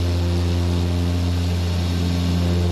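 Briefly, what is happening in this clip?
Embraer EMB-120 Brasilia twin turboprop heard from inside the cabin at takeoff power during the climb-out.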